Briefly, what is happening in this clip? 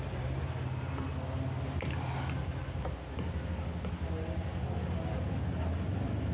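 Apple Pencil tip scratching and tapping on an iPad Pro's glass screen as strokes are drawn, with a few sharper taps, over a steady low hum.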